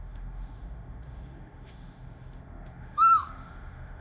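Baby macaque giving one short, high, tonal coo about three seconds in, rising then falling in pitch, with a faint held tone trailing after it.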